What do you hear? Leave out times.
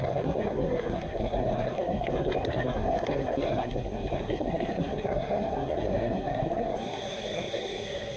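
Muffled underwater rumble and gurgle picked up through a dive camera's housing, with three brief bursts of scuba regulator exhaust bubbles.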